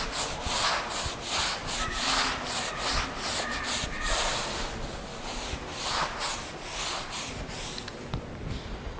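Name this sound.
chalkboard eraser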